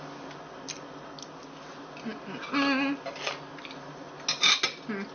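Metal utensils clinking and scraping against a plate and dish while a cake is cut: a few separate sharp clinks, the loudest cluster about four and a half seconds in.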